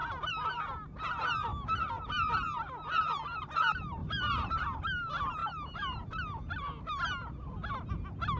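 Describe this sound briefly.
Dense chorus of a waterbird breeding colony: many short, harsh calls overlapping without a break.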